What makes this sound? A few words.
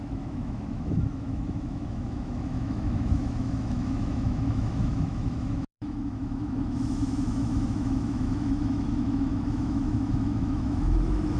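diesel train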